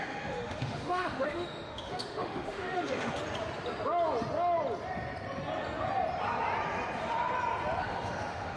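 Live sound of a basketball game in a large gym: sneakers squeaking in short chirps on the hardwood court, loudest twice in quick succession about four seconds in, over the voices of players and spectators.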